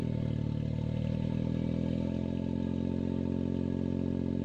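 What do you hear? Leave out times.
Cold start of a Perodua Viva fitted with a stock Daihatsu Mira Avy turbo engine, heard at a Jasma FGK muffler.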